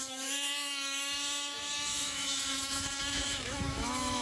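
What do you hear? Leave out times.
RC speedboat motors running flat out, a continuous high whine whose pitch wavers and jumps as the hulls skip across the water.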